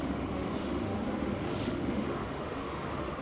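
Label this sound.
helicopter engine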